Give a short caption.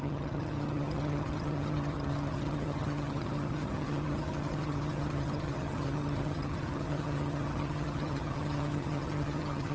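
Tractor engine running steadily at constant speed, with a steady tone that does not change.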